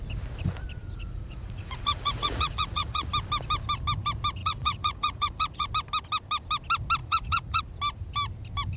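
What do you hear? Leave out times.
Predator call squeaking.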